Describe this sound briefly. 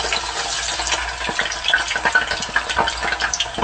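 Marinated chicken pieces frying in hot olive oil in a nonstick pan: a steady sizzle full of small crackling spits of oil, browning the meat.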